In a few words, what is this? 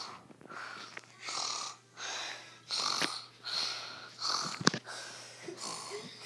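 breathing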